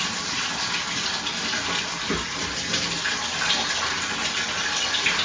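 Water running steadily from a tap, an even, unbroken rush.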